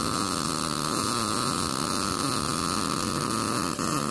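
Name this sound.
MIG welder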